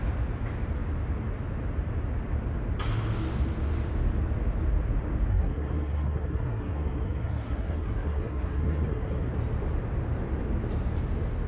Mannesmannufer, Düsseldorf, Deutschland - Düsseldorf, KIT, end of exhibition hall
Inside the under earth exhibition hall at the end of the hall. The sound of the traffic in the Rheinufertunnel reverbing in the long tube like space while an exhibition setup.
soundmap nrw - sonic states and topographic field recordings